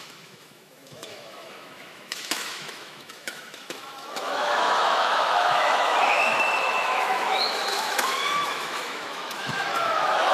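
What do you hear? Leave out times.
Badminton rally.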